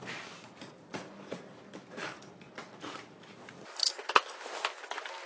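Utility knife slitting packing tape on a cardboard box: a run of short crackles and clicks of tape and cardboard, then the box flaps pulled open, with the loudest crackles about four seconds in.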